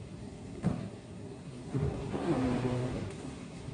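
Escalator running with a steady mechanical rumble. There is a short knock about a second in, and a louder rumbling stretch from about two to three seconds.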